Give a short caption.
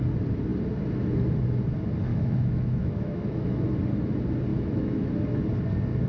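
Steady jet airliner cabin drone heard from a window seat: turbofan engine and airflow noise with a constant low hum.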